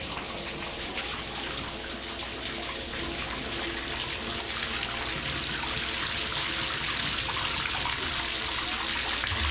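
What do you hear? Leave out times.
Water running from a three-handle Gerber tub/shower valve out of the tub spout into the bathtub, a steady rush, as the newly repaired valve is tested for leaks at the stem packing.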